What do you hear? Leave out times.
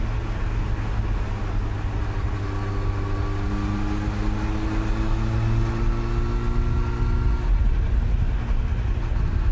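Honda CBR1000RR SC59's inline-four engine under way, heard through the rider's helmet with wind rush over it. The engine's pitch climbs in several long pulls and drops back between them.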